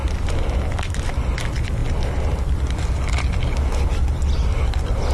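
Light clicks and rustling from the new condenser fan motor's lead wires being handled and pushed into a plastic wire sleeve, over a low steady background rumble.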